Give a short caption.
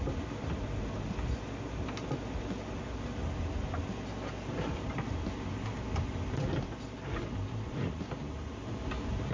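Hand screwdriver turning screws into a wooden tray, giving scattered small clicks and creaks.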